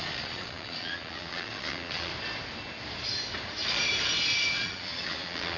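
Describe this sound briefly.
Freight train of autorack car-hauler cars rolling past, a steady rumble of wheels on rail with a few sharp clacks.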